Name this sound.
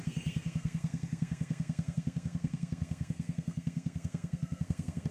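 motorcycle engine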